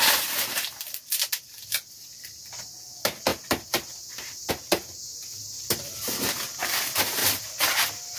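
Dry corn husks crackling and tearing as ears of field corn are husked by hand, with scattered sharp snaps and rustles.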